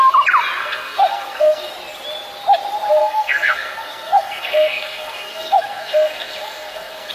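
Birdsong: several birds chirping and calling, a short low chirp repeating about every one and a half seconds under quicker, higher calls.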